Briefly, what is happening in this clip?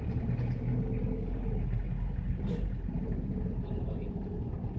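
Engine and road noise of a trotro minibus, heard from inside its cabin while it drives.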